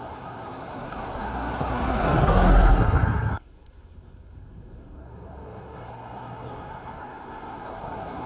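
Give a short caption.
2014 Range Rover Sport driving past.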